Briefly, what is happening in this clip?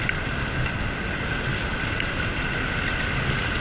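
Rushing river water around a whitewater kayak as it is paddled downstream, with paddle-blade splashes and occasional sharp knocks.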